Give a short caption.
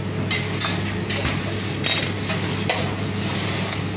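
Kitchen clatter: scattered clinks and knocks of metal utensils, pans and dishes over a steady low hum.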